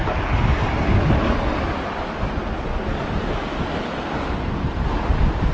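Sea surf washing steadily over rocks, with wind gusting on the microphone as a low rumble, strongest near the start and again near the end.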